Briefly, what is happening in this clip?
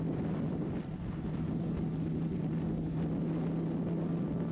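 Suzuki GSX-R1000's inline-four engine with an Akrapovic full exhaust, running steadily while riding, with wind noise on the microphone. The engine note shifts pitch slightly and dips briefly a few times.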